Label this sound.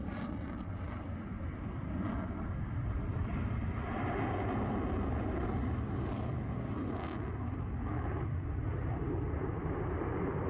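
jet engine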